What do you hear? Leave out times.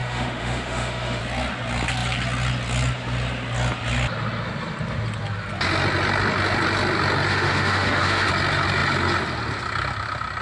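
Tractor engine running steadily while pulling a rotary tiller through a ploughed field. The sound changes abruptly several times.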